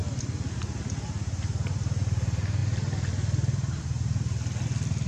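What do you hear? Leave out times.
An engine running steadily, with a low pulsing rumble throughout.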